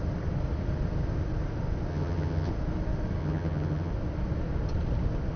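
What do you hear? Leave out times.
Steady low rumble of a truck driving along at speed, heard inside the cab: engine drone and road noise.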